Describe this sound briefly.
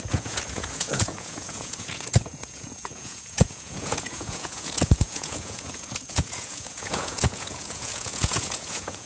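Someone pushing on foot through dry scrub: leaves and brush rustle and crackle, with many sharp snaps and knocks of twigs and branches. A thin steady high tone runs behind it.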